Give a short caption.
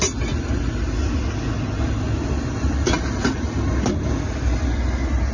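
Steady hiss of a Coleman dual fuel camp stove burner heating a stainless steel percolator whose water is not yet perking.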